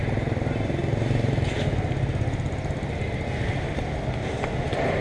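Steady outdoor city background noise, mainly a low rumble of motorbike and road traffic.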